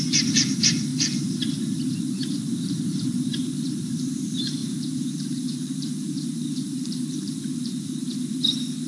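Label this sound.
bird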